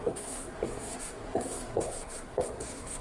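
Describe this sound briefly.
Marker pen writing on a whiteboard: a string of sharp taps and strokes, about six, spaced irregularly, as the tip is pressed and drawn across the board, with a faint scratchy hiss from the tip gliding between them.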